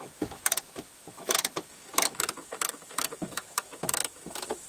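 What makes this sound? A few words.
impact wrench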